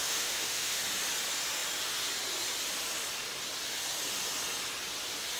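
Handheld hair dryer running steadily, a rushing-air hiss as long hair is blown dry, dipping a little in level midway.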